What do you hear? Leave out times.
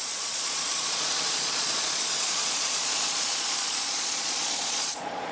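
Gravity-feed spray gun spraying primer, a loud hiss of air in repeated passes that start and cut off sharply as the trigger is pulled and released, about seven in all. A lower, quieter hum fills the gaps between passes.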